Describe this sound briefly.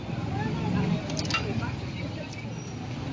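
Busy street ambience.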